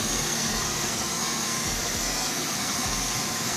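Unique 2722 CNC machining center running, its 14-horsepower router spindle holding a steady whine over a constant rushing noise while it cuts a shaker cope profile on the end of an oak door part.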